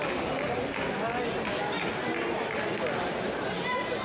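Indoor table tennis hall with many matches under way: a steady babble of many voices, cut through by frequent sharp clicks of celluloid balls striking bats and tables, irregular and about two to three a second.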